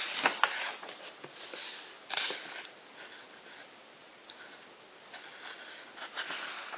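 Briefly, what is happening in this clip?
Pages of a large hardcover book being turned one after another, paper rustling and swishing in short bursts several times, with hands brushing over the pages in between.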